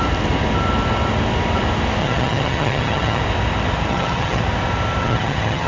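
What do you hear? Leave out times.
Construction machinery's warning alarm beeping steadily as the track piece is hoisted, over the low rumble of a running engine.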